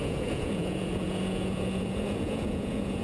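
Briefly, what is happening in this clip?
Rally car engine heard on board under hard acceleration, its revs climbing through each gear and dropping at the shifts.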